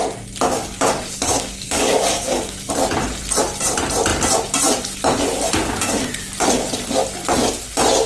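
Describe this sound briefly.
Eggs frying in an aluminium kadai while they are stirred and scrambled with a metal spoon: repeated scrapes and knocks of the spoon against the pan over a steady sizzle.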